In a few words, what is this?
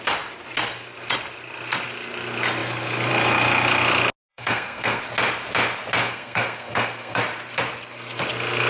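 power hammer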